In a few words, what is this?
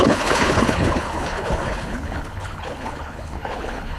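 splashing water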